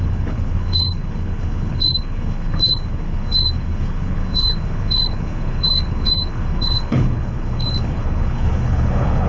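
Gas pump keypad beeping as a number is keyed in: about eleven short, high, identical beeps at uneven spacing, one per key press, with a sharp click near the end of them. A steady low hum runs underneath.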